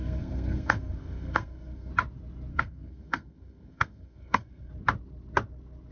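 A large knife chopping a murrel fish fillet into pieces on a wooden board: about ten sharp, even strokes, roughly two a second, over a steady low hum.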